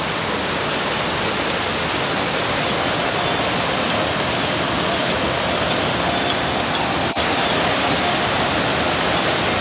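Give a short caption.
Small mountain waterfall cascading steeply over rocks: a steady rushing of falling water.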